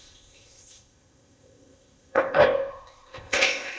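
Sparkling water poured from a drinking glass into a stainless steel mixing bowl with a faint hiss. Then two loud clinks about a second apart, as the glass knocks against the metal bowl and is set down on a hard worktop, each ringing briefly.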